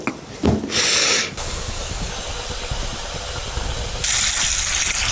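Bathroom tap running into the sink, a steady rush of water that grows louder about four seconds in, after a few brief knocks near the start.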